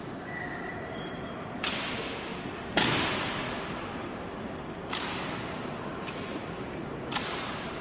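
Honor guard rifle drill: four sharp cracking impacts of rifles and boots a second or two apart, each ringing on in a long echo off the marble walls; the second, about two and a half seconds in, is the loudest.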